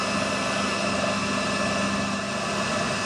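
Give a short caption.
AL960 metal lathe running steadily, several held tones of motor and gearing over a hiss, as it takes a light finishing cut along a 4140 steel Morse taper.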